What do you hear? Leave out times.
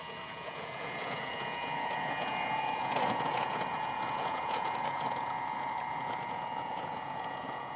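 Electric RC plane's brushless motor (NTM Propdrive 50/50 570KV) and APC 11x5.5 propeller whining at taxi throttle, growing louder as the plane rolls closer. The pitch dips and rises a few times as the throttle is worked.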